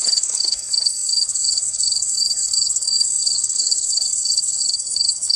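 Singing insects in grass: a steady high trill with a second, lower chirp repeating about three times a second.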